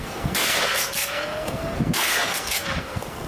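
Three rifle shots from a Winchester 94 Trapper lever-action carbine in .44 Remington Magnum, about one and a half seconds apart. Each is a sharp crack with a short echo trailing off.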